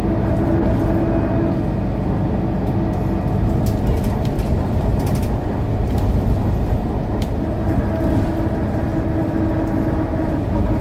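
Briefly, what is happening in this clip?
Mercedes-Benz O530 Citaro Facelift city bus under way, heard from the passenger compartment: a steady engine drone with tyre and road noise, its engine tones fading and coming back now and then.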